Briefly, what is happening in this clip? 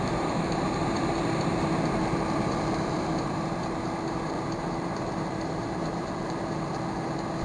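Sunpentown countertop convection oven running: its fan blowing steadily with a low, even hum.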